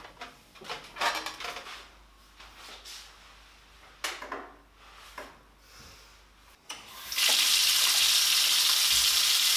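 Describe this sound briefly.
Water running from a chrome bath mixer tap into a bathtub.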